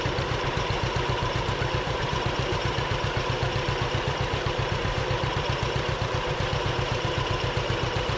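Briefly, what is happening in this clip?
The two-cylinder engine of a 1943 John Deere Model B tractor running steadily while it pulls a cultivator through the soil, its exhaust firing in an even, rapid popping beat.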